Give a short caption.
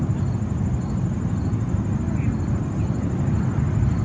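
Crickets chirping in a continuous high trill.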